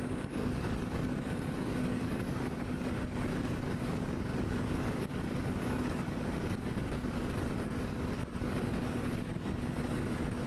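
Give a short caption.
Motorcycle engine cruising at steady highway speed, a steady engine note under heavy wind rush on the camera microphone.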